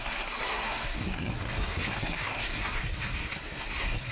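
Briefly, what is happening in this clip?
Wind buffeting a handheld camera's microphone while skiing downhill, with the hiss and scrape of skis on packed snow swelling and fading repeatedly.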